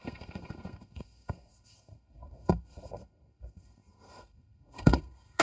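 Cardboard packaging being handled: the inner box rustles and scrapes as it is slid out of its sleeve, followed by three sharp knocks of the cardboard against a laminate floor.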